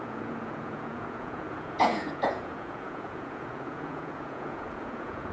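Two short coughs about half a second apart over a steady background hiss.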